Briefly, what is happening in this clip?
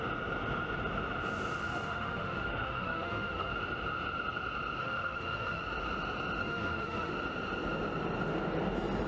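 New York City Subway C train pulling into the station and stopping, with a steady rumble of wheels on rails.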